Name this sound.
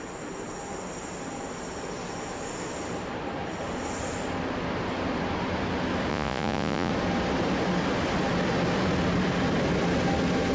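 train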